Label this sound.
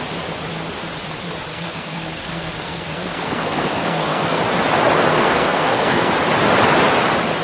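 ocean waves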